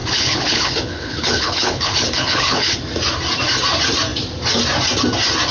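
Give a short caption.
A spatula stirring and scraping a thick, wet milk-powder and sugar mixture in a frying pan, with steady scrapes and knocks against the pan.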